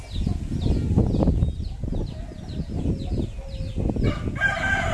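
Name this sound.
rooster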